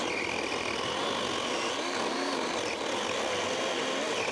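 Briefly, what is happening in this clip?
DeWalt DCCS620 12-inch battery chainsaw cutting through a downed log.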